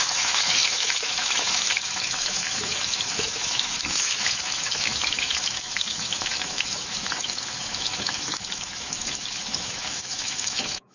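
Sliced bitter gourd (karela) deep-frying in hot oil in a wok-like kadai: a loud, steady sizzle with fine crackling. It starts the moment the fresh slices go into the oil and eases slightly as they fry. It cuts off abruptly about a second before the end, then returns quieter.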